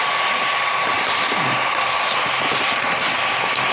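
Steady whir of an Ender 3D printer's hot-end cooling fan, carrying a faint steady tone, with a few light clicks as the print head is slid along its rail by hand with the stepper motors disabled.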